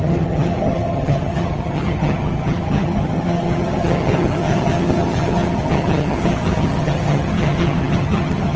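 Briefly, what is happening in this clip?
Sotetsu 8000 series electric train accelerating away from a standstill, its Hitachi GTO-thyristor VVVF inverter sounding as several tones that slowly rise in pitch over a steady rumble.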